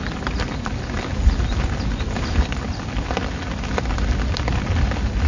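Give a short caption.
Light spring rain falling into a puddle and on wet gravel ground: a steady patter of separate drops ticking into the water.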